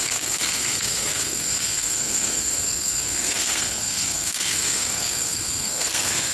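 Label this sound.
leaves rustling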